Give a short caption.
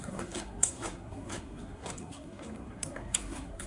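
Steady chewing of a mouthful of rice and vegetables.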